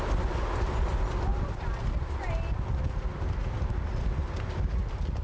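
A horse cantering on a sand arena, its hoofbeats coming as dull, uneven thuds over a steady low rumble, with indistinct voices in the background.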